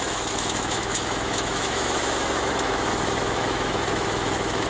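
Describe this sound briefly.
A small skid-steer loader's engine and a backhoe's engine running together.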